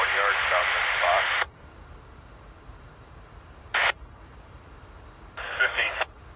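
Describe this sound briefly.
Railroad radio transmission over a scanner.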